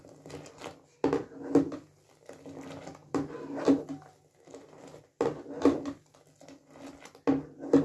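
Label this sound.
pouring liquid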